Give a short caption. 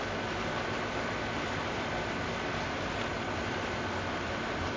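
Electric motor and gear drivetrain of an Axial-based RC rock crawler whining steadily as it crawls up a wooden plank and over rocks, with scattered clicks of tyres and chassis on wood and stone.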